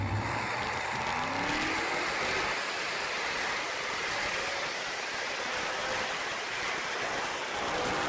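Competition pulling tractor's engine revving up and then running flat out as it drags the weight sled down the track. The pitch climbs about half a second in, then settles into a loud, steady noise.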